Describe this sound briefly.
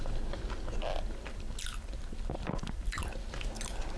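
A person chewing and biting into a mini pizza, close-miked: crunchy bites of crust and many small wet mouth clicks.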